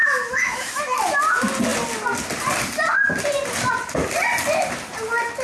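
Young children's excited, high-pitched voices and squeals, with wrapping paper rustling and tearing as a large gift is unwrapped.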